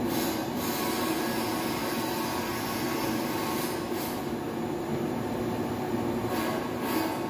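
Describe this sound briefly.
Plastic film blowing machine running: a steady mechanical drone, with short bursts of hiss a few times.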